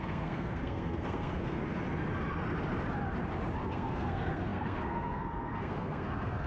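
Big Thunder Mountain Railroad mine-train roller coaster running along its track: a loud, steady rumble of the moving train, with faint wavering high notes coming and going over it.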